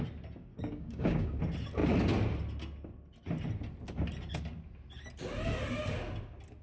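Intermittent mechanical noise from a Crown electric forklift as its control lever is worked: separate noisy bursts, the loudest about two seconds in, and another near the end with a wavering pitch.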